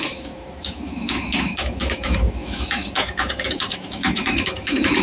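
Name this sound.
plastic scraping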